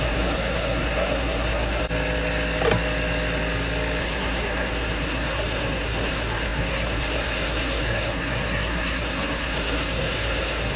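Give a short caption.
Airbrush spraying paint, its air hiss coming and going over the steady hum of a small motor.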